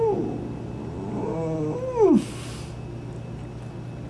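A man's closed-mouth 'mm' moans of enjoyment while chewing: a short rising and falling hum at the start, then a longer one from about one and a half seconds in that slides down in pitch, followed by a brief breathy exhale.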